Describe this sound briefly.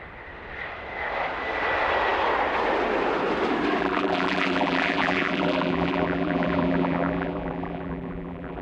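Bombardier Global 7500's twin GE Passport turbofans taking off.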